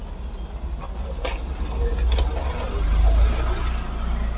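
A long metal rod clinking against a large iron frying wok as deep-fried dhakai parathas are lifted and stacked: three sharp clinks, the loudest near the end, over a steady low rumble.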